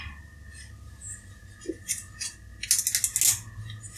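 Light clicks and scrapes of a small tool loosening a grub screw in a 3D-printed plastic focus platform, a few faint ticks, then a quick run of louder clicks about three seconds in.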